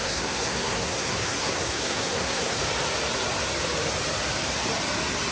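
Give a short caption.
Upper Düden Waterfall rushing: a steady noise of falling water.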